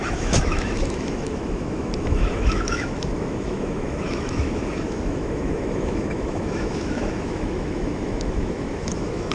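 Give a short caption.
River water running steadily, with wind on the microphone and a few small knocks and clicks of handled fishing gear.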